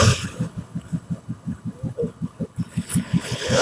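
A small engine running slowly, a faint steady putter of about six or seven beats a second. A rush of noise rises near the end.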